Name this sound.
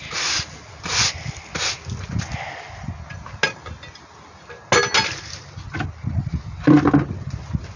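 broom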